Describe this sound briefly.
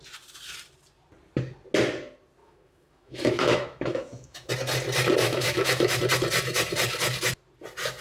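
Knife cutting carrot and apple on a wooden chopping board in irregular strokes.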